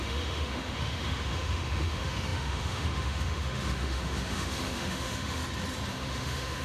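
Oil train tank cars rolling past: a steady heavy rumble of steel wheels on the rails, with faint thin squealing tones above it as the train slows to a stop.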